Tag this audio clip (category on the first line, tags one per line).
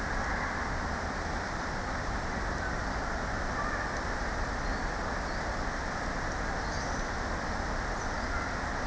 Soundscapes > Nature
field-recording
phenological-recording
soundscape
Dendrophone
nature
alice-holt-forest
modified-soundscape
sound-installation
artistic-intervention
data-to-sound
natural-soundscape
raspberry-pi
weather-data